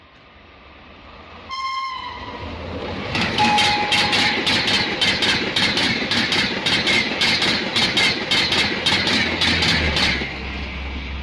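A train horn sounds briefly about one and a half seconds in. Then the Gatimaan Express, hauled by a WAP5 electric locomotive at about 160 km/h, rushes past close by, its wheels clacking rapidly over the rail joints, about three or four clacks a second, for some seven seconds. Near the end this eases to a low rumble as the last car goes by.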